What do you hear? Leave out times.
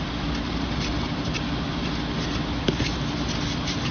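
Colored pencils scratching on coloring-book paper as steady soft strokes, with scattered light ticks throughout and a low steady hum underneath.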